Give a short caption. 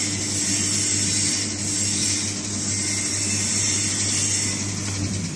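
Mini cable granulator's electric motors running during shutdown.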